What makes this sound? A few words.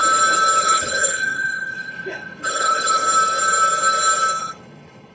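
telephone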